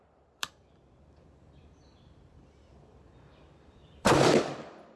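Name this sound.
rifle gunshot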